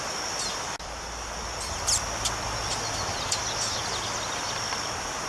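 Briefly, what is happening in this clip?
Female lined seedeater (bigodinho) giving short, high call notes that slur downward, at irregular intervals, over a steady high insect drone. A low rumble comes and goes.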